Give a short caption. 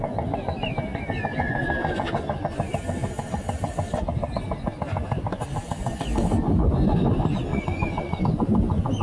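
Shorebirds calling with short rising and falling whistles over a steady low rumble.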